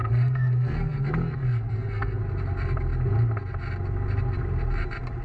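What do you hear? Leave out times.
Side-by-side UTV engine heard from inside the cab.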